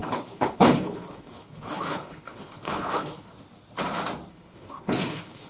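A VEVOR portable electric winch hauling a car in on its cable, heard as a row of sudden clunking, sliding sounds about once a second, each fading quickly.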